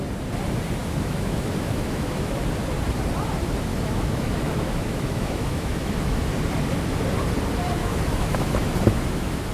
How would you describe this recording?
The highest mountain in the České středohoří, Milešovka (837m), also known as Hromová hora, Milleschauer, Donnersberg is the windiest place in the Czech Republic. The average wind speed is 30.5 km / h, with no wind on average 8 days a year, on average 280 days a year there is a strong wind, there are about 35 storms a year. If it is clear you can see from the top the Giant Mountains, the Jizera Mountains, the Šumava Mountains and sometimes the Alps. The Poet Petr Kabeš watched the weather at the Meteorological Observatory from 1974 to 1977. I tested how the wind could handle the stretched rubber band.